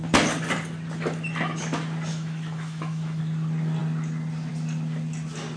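A hanging heavy punching bag is struck with one sharp thud about half a second in, followed by a few lighter knocks and rattles as it swings. A steady low hum runs underneath.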